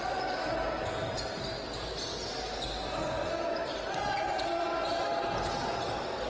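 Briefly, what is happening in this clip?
Basketball dribbled and bouncing on a wooden court in a large sports hall, with sharp knocks at irregular intervals. Voices from players, coaches and spectators call out throughout, echoing in the hall.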